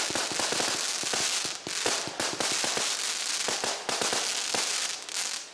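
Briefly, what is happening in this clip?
Lesli McFat 144-shot, 25 mm compound firework cake firing its finale as a dense run of rapid pops and bangs from bursting shells.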